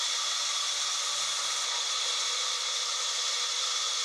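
Large vertical band saw ripping a wooden slab lengthwise: a loud, steady hiss of the cut with a constant high whine over it.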